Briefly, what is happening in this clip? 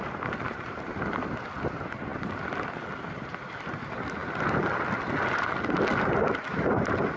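Hurricane wind and heavy rain: a steady rushing roar of wind-driven rain, with gusts swelling several times.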